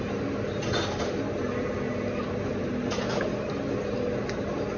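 Steady low restaurant room hum, with a few light clinks of a metal fork against a plate, about a second in and again around three seconds in.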